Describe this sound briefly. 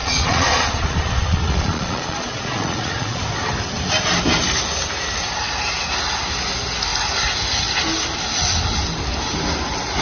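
High-pressure water jet from a pressure-washer wand hissing steadily as it sprays a tractor's metal bodywork and tyres, swelling and fading in loudness as the jet moves.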